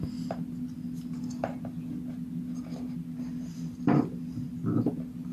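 Hands handling a plastic security camera: faint rustles and light clicks over a steady low hum, with one brief louder bump about three and a half seconds in.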